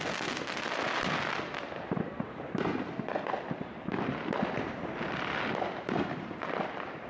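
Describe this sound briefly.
Firecrackers and fireworks going off all around in dozens of sharp bangs and pops at irregular intervals, over a steady crackle of smaller firecrackers.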